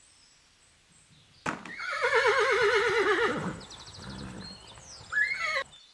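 Horse whinnying: one long quavering neigh starting about a second in and falling away at its end, then a short higher call near the end.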